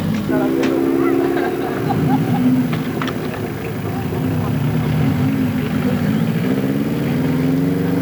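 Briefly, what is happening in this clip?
Car engines running as modified cars drive slowly past one after another, their pitch rising and falling as each one goes by, with voices from a crowd.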